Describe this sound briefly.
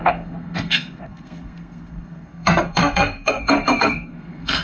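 Stone pipe and a small metal tool clinking and scraping against a glass jar as a pipe bowl is scooped and packed with dried herb. The sound comes in several short clusters of clinks, with a faint ringing from the glass during the busiest ones.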